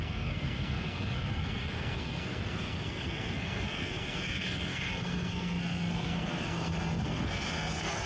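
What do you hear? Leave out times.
Airbus A321 with CFM56 turbofan engines running at low taxi power: a steady jet roar with a hum, slowly growing louder as the airliner rolls closer.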